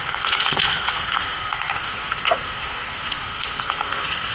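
A few light clicks and one knock in the first second or so, then scattered ticks over a faint steady hiss: fishing gear being handled in a small boat as a just-caught fish is dealt with.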